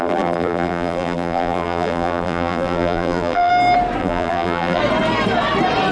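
A start-signal beep sounds about three and a half seconds in, a single steady tone lasting about half a second, over a background of crowd chatter. It sets off a heat of a 200 m inline speed-skating sprint.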